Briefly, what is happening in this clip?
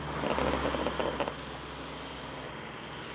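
Performance cars driving past one after another, their engines surging in several louder bursts.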